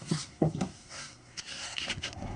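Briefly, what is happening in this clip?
Close handling noise: rustling and a run of irregular knocks and light clatters.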